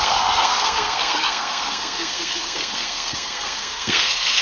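Garden hose spray nozzle running, a steady hiss of water spraying onto a concrete patio and plants. A brief knock a little before the end.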